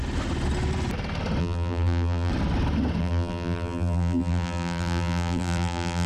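Boat's outboard motor running steadily at trolling speed, a low drone that grows a little louder about one and a half seconds in.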